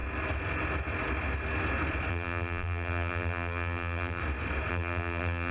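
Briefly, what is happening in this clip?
Aeroplane engine and propeller droning steadily in flight.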